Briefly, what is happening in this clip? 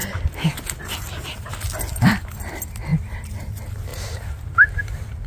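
Two dogs greeting and sniffing each other: quiet snuffling and a few soft low sounds.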